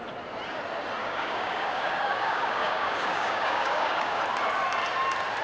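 Live audience applauding, with voices calling out in the crowd; the applause swells over the first couple of seconds and then holds steady.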